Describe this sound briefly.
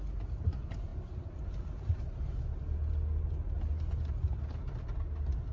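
Inside a car driving on a dirt road: a steady low rumble of engine and tyres, with a few knocks from bumps.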